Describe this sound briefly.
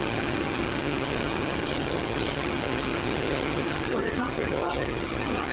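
Cummins ISL straight-six diesel engine and drivetrain of a 2011 NABI 416.15 transit bus, heard from the rear seats: a steady, loud drone, with a few brief rattles.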